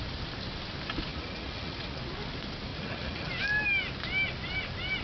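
A bird calling in a quick series of short rising-and-falling notes, about three a second, starting a little past the middle. A few faint clicks come before it.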